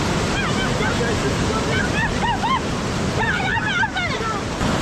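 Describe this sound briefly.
Strong wind buffeting the microphone in a steady, rumbling rush.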